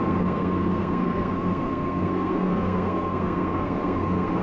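Steady hiss with a low, slowly pulsing hum and a thin, constant high tone: the background noise of an old recording.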